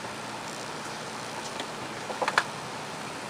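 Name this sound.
clicks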